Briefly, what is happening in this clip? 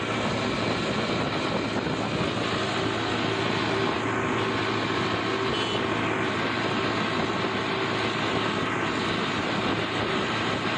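Farmtrac 6055 PowerMaxx tractor's diesel engine running steadily under way on the road, heard from the driver's seat.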